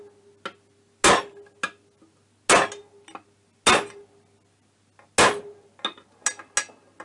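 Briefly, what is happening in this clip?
Hammer striking a steel socket extension bar set against an MBK Spirit scooter's aluminium crankcase.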